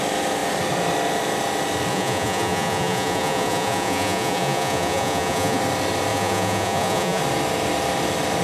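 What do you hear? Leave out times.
Water-cooled diamond saw blade on a stone bridge saw cutting a mitre through a 3 cm Dekton slab, feeding at 1.8 m/min. A steady, loud cutting whine with several held tones over an even wash of noise.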